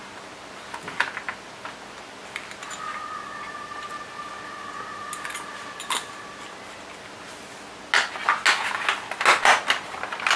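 Clear plastic Jinhao 992 fountain pens being handled: scattered light clicks, then a quick run of sharp plastic clicks and taps a little past the middle, with a few more near the end.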